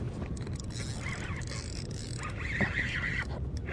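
Spinning reel being cranked while fighting a fish, with clicks and knocks of the tackle; the reel's whirring comes in two stretches, one about halfway through and one starting near the end.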